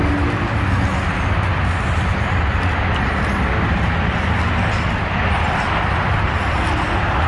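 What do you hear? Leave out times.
Nissan Patrol Y60's 2.8-litre turbo-diesel inline-six idling steadily.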